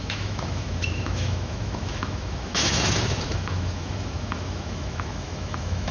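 Tennis ball being struck and bouncing on a hard court, heard as scattered sharp clicks, with one much louder sharp impact about two and a half seconds in. A low steady hum runs underneath.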